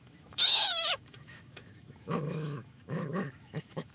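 A puppy gives one loud, high-pitched yelp about half a second in, then two short low growls as it bites at a bamboo frog trap. Scattered light clicks of the bamboo cage follow near the end.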